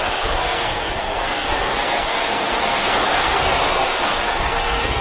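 Airbus EC135 P2+ helicopter running steadily on the ground with its main rotor turning: the sound of its twin Pratt & Whitney PW206B turboshaft engines and rotor, loud and unchanging.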